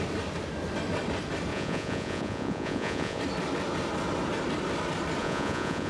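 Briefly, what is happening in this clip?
Freight cars rolling past at steady speed, a continuous rumble and rattle with wheels clicking over rail joints.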